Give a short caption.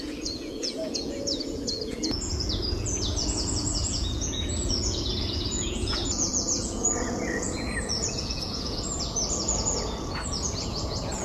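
Small songbirds chirping and singing in repeated short, high phrases.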